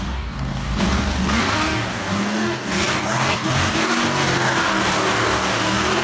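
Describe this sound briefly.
Monster truck engine revving hard.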